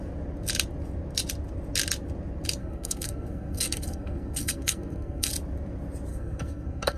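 A fork scraping and clicking against a cup of instant noodles in short, irregular strokes while they are stirred and eaten, over a steady low hum.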